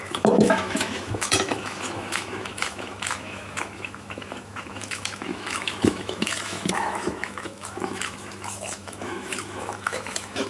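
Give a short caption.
Close-up eating sounds: chewing and biting spicy instant noodles and apple slices.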